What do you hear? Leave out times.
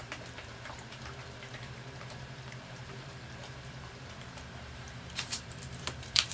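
A juice carton being handled and opened, with a few sharp clicks and taps from its plastic screw cap.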